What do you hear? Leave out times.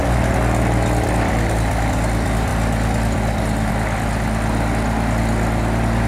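Piper Cherokee's piston engine being started.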